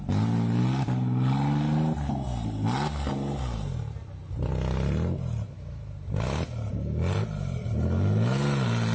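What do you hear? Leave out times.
Modified off-road 4x4's engine revving hard in repeated surges while working through deep mud, its pitch climbing and dropping about half a dozen times, with brief lulls between the pushes.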